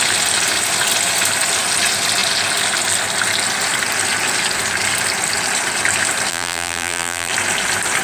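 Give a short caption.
Two whole Mozambique tilapia (mujair) frying in hot oil in a nonstick wok: a steady sizzling hiss.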